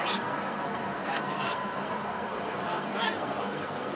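Steady stadium crowd noise under a televised football match, with a brief rising whistle near the start.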